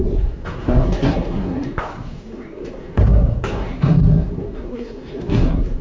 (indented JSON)
{
  "title": "Nürnberg, CRAP",
  "description": "Vernissage CRAP, Conflict Research Action Programm @ Akademie Galerie.",
  "latitude": "49.45",
  "longitude": "11.08",
  "altitude": "321",
  "timezone": "GMT+1"
}